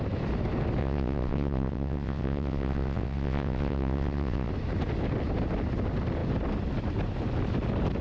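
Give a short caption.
Steady running noise of the Lucerne–Engelberg Express train heard from on board: a low rumble from the wheels and track with wind rush over the microphone.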